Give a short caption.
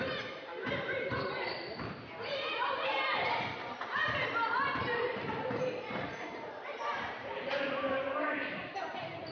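Basketball game in a large, echoing gym: a ball bouncing on the hardwood court mixed with shouting from players, coaches and spectators.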